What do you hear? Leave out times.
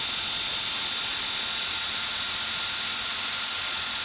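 Castle 5700kv brushless motor on a Mamba Max Pro controller and 2S LiPo, spinning a Team Associated TC3 touring car's belt drivetrain with the wheels off the ground.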